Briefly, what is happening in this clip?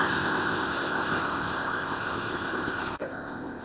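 Pot of soup boiling under a glass lid, a steady faint hiss of bubbling.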